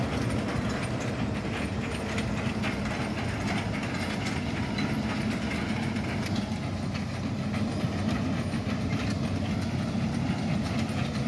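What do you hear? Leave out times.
Hitachi Zaxis 210 amphibious excavator travelling on its pontoon tracks: its diesel engine runs with a steady hum under a continuous clatter of the track links.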